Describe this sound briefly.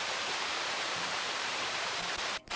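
A small waterfall cascade on a mountain stream, pouring over layered rock ledges into a shallow pool: a steady rush of splashing water.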